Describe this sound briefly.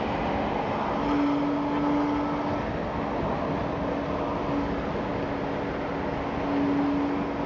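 Lamborghini Murcielago V12 cruising at a steady motorway speed, heard from a car running alongside.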